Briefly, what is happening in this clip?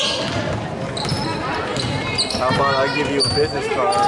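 Live basketball game sound in a gymnasium: a basketball dribbling on the hardwood court amid the calls and chatter of players and spectators, echoing in the large hall.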